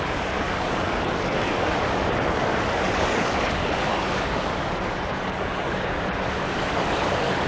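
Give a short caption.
Small surf waves washing in at the water's edge, a steady wash that swells and eases.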